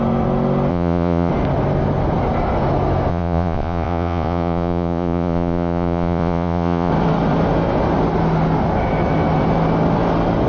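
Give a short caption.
Motorcycle engine running while riding, its note rising and falling with the throttle over a steady low rush of noise.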